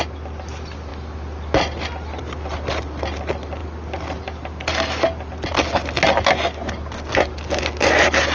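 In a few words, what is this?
water pouring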